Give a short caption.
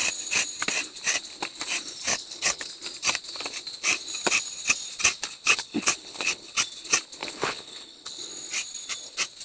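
Rubber-tapping knife shaving a thin strip of bark along the tapping cut of a rubber tree.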